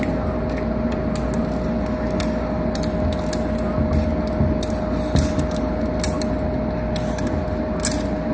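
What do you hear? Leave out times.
A turtle's claws clicking and scraping on a hard aquarium rock ledge as it tries to climb out of the water.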